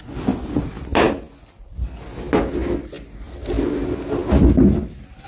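Rug cover being lifted and shifted on a hard floor: two sharp knocks about a second and a half apart, then a cluster of scuffing knocks and rustling near the end.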